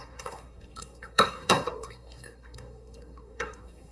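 Metal ladle working a thick chocolate-milk mixture in a glass bowl, the liquid pouring and dripping back off the ladle. Two sharp clinks of the ladle against the glass about one and a half seconds in, and a lighter one near the end.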